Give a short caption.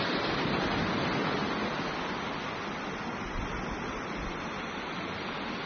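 Small waves breaking and washing up a sandy beach.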